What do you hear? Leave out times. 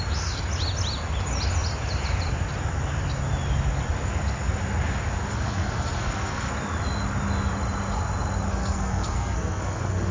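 Evening farm ambience.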